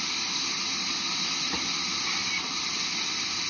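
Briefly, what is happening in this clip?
Large vertical band saw running and cutting through a wooden slab fed along its table: a steady, continuous high hiss of the blade in the wood over the machine's running noise.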